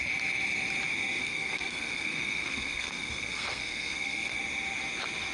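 Night chorus of crickets and frogs, a steady high-pitched trill that never breaks, with scattered light clicks and taps over it.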